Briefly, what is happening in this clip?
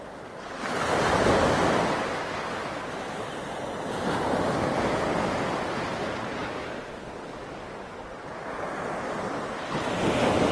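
Sea surf breaking and washing up the shore, swelling and fading in about four waves.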